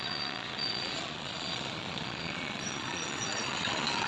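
Steady outdoor ambient noise of road traffic, with a few faint high chirps and a couple of clicks near the end.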